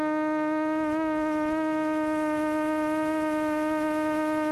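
QAV400 quadcopter's brushless motors and propellers whining at a steady pitch in cruising flight, heard up close from the onboard camera, with a brief wobble in pitch about a second in.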